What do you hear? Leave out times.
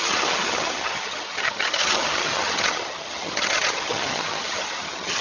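Steady rush of water: small lake waves and creek current breaking over a shingle shore, rising and falling in loudness.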